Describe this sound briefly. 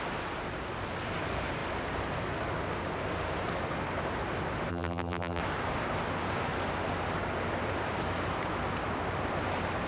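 Sea water washing and lapping, with wind noise over it.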